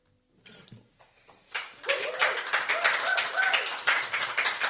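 The last acoustic guitar chord dies away, then, about two seconds in, a few people start clapping, with voices over the clapping.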